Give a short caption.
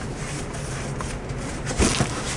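Cardboard box being handled and unpacked.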